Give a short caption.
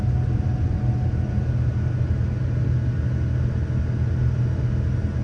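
Steady, loud in-cabin rumble of the Boeing 787-10's General Electric GEnx jet engines and airflow, with faint steady tones above it.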